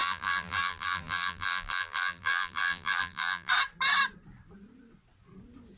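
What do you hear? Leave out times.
Red junglefowl hen cackling: a rising note.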